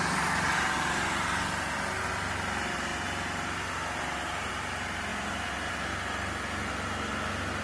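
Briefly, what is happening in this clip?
Farm tractor diesel engines running hard under load, hauling heavily loaded sugarcane trailers past.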